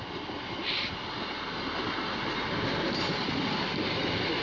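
Class 158 diesel multiple unit passing close by, a steady rumble of its diesel engines and wheels on the rails that grows slightly louder as it goes by, with two brief higher hisses about one and three seconds in.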